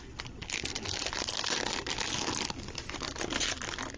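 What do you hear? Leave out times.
Foil trading-card pack wrappers being crinkled and torn open by hand, in several bouts of crackling with quieter gaps between.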